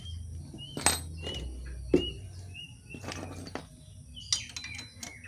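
A small bird chirping over and over, short high chirps about every half second. Two sharp knocks stand out, one about half a second in and one near the middle, over a low steady rumble.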